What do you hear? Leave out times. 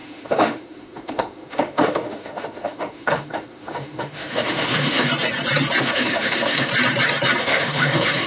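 A sharpening stone on a guide rod is rubbed along a scissor blade clamped in a homemade sharpening jig.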